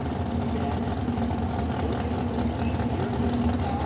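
Engines of two Super Comp dragsters idling steadily, with no revving.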